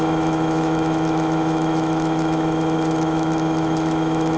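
Steady hum of a single-engine light training aircraft's engine and propeller at full power in the climb after takeoff, heard muffled inside the cockpit.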